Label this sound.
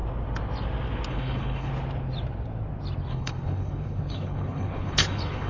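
screwdriver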